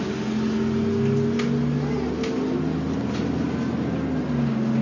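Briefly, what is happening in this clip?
Diesel engine of a New Flyer D40LF city bus heard from on board, its note rising and falling as the bus speeds up, shifts and slows.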